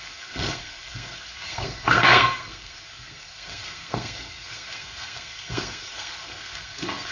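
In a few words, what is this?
bench scraper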